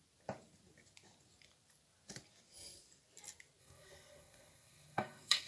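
A few faint, scattered clicks and small metallic taps from a coil spring and retaining clip being pressed by hand onto a tailgate handle lock cylinder, with a sharper pair of clicks near the end.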